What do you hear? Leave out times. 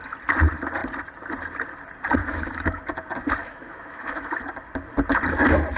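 Choppy surf sloshing and slapping against a surfboard, with frequent short sharp knocks of water hitting the board.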